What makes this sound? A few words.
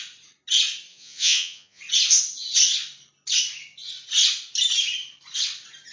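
budgie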